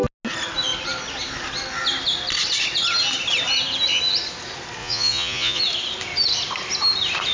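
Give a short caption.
Birds calling and chirping in the trees: many short, high calls overlapping.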